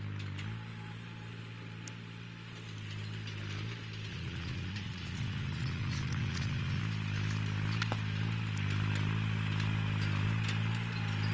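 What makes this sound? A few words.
tractor engine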